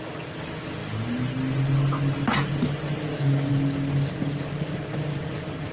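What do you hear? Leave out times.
A wooden scoop handled and wiped with a paper towel: scattered sharp taps and knocks of the wood against the cardboard-covered bench, with faint rubbing between them.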